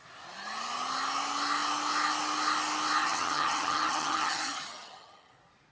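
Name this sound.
heat gun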